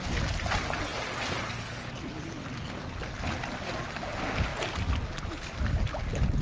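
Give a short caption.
Water splashing again and again as a child swims, with wind rumbling on the microphone in low gusts through much of it.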